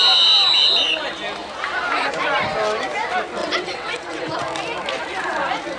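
A referee's whistle blows one steady blast of about a second at the start, as the ballcarrier goes down under a pile of tacklers and the play ends. Spectators' voices and chatter carry on under and after it.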